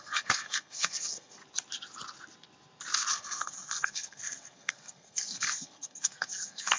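Sheets of craft paper being handled, rustling and sliding on a wooden table in a run of short scratchy rustles, with a longer rustle about two and a half seconds in.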